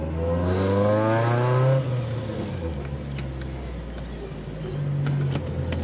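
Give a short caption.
Nissan Gazelle's SR20DE twin-cam four-cylinder engine, heard from inside the cabin, revving up as the car accelerates.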